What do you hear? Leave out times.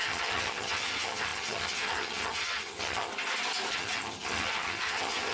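Electric coconut shredder running loaded with coconut waste, a dense clatter of pieces being chopped and knocking inside the housing.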